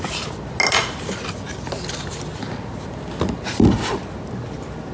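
Scissors freehand-cutting paper: a few sharp snips and clicks, the sharpest about a second in, with a duller knock just before four seconds.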